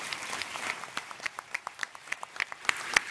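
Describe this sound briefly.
Audience applauding, with single sharp claps standing out close to the microphones.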